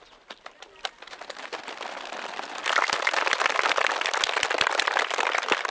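A group of children clapping to imitate a rainstorm: scattered claps at first, building about halfway through into loud, dense clapping.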